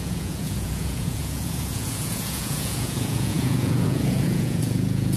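Street traffic on a rain-wet road: vehicle engines running with tyre hiss over them. About halfway through, a vehicle's engine grows louder as it passes close by.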